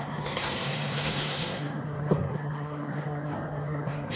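Dry vermicelli mix sliding off a glass dish into a pan of hot milk: a soft hissing rush lasting about a second and a half, over a steady low hum. Near the end comes a brief scrape as a wooden spoon starts stirring.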